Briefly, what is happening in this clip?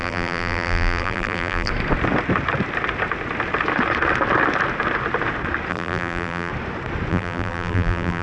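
Heavy rain pelting a vehicle's windshield and roof during a thunderstorm.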